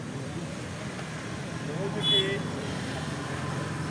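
Steady low rumble of background vehicle noise in the open air, with a short burst of a man's voice about two seconds in.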